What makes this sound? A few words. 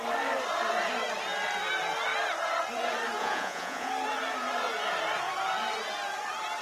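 crowd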